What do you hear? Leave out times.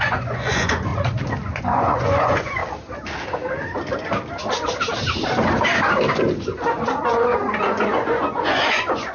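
A flock of desi hens clucking.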